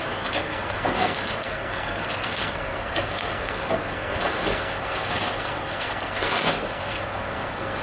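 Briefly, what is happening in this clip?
Clear plastic lamination film rustling and crinkling as it is pulled off its roll and threaded by hand through a roll laminator, with scattered light clicks.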